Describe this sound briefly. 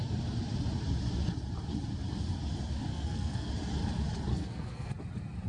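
Class 37 diesel locomotive hauling a train along the platform.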